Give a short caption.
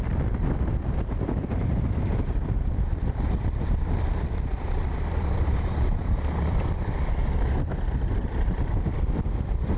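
Single-engine light aircraft's piston engine and propeller running steadily at low taxi power, with wind buffeting the microphone.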